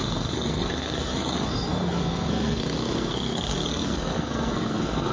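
Steady street traffic noise: vehicle engines running with a continuous low rumble.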